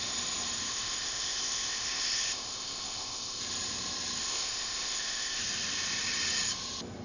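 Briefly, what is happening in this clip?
Belt grinder running, with a leaf-spring steel knife blade pressed against the abrasive belt on its contact wheel, grinding the bevel with a loud hiss.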